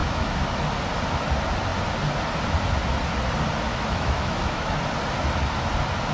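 Fountain display of rows of tall vertical water jets splashing down into a pond: a steady rushing of falling water.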